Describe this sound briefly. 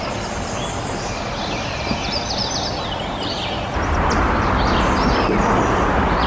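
Small woodland stream running over rocks with a steady rush, songbirds chirping over it again and again in short downward notes.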